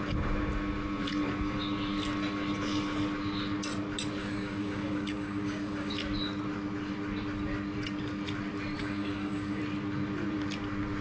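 Spoon and fork clicking and scraping against a plate and bowls while someone eats rice and soup, the taps scattered a second or so apart over a steady low hum.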